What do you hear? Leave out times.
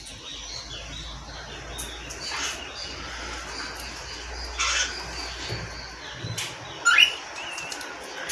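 Gouldian finches in a cage giving short, scattered chirps, a few sliding down in pitch.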